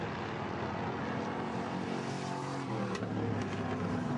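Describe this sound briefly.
A pack of hobby stock cars racing on a paved oval, several engines running hard at once. Their pitch rises and falls over and over as the cars pass and go through the turns.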